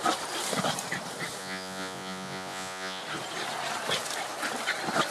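Small Lakeland–Jack Russell cross terrier making short, faint, scattered dog sounds as it noses a football across grass.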